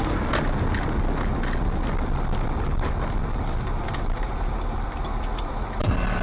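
Steady noise of a car driving on the road, engine and tyres together, with a few faint ticks. The sound changes abruptly near the end.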